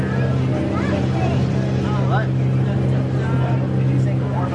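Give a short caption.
Shuttle boat's engine running steadily under way, a continuous low hum.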